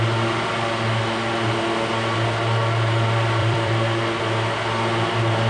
Sprayed with disinfectant, Disused railway factory
Zoom H2n MS + XY